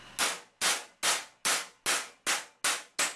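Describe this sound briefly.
Small hammer striking the edge of an aluminium sheet held over a steel dolly, flattening a ridge. One blow.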